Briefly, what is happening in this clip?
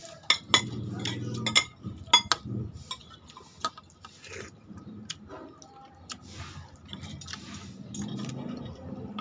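Metal spoons and forks clinking and scraping against plates during a meal, in many quick, irregular clicks.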